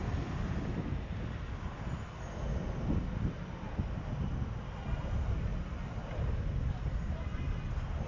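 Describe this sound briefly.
City street traffic heard from a car driving slowly, with a heavy low rumble of wind on the microphone.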